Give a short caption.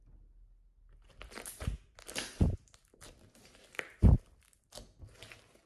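A large mass of glossy slime mixed with clay, makeup and small foam beads is squeezed, stretched and pressed by hand, giving irregular wet crackles and pops.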